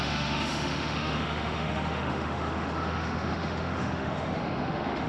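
Multi-trailer road train driving past close by: its diesel engine runs with a steady low drone under loud tyre and road noise as the trailers roll past.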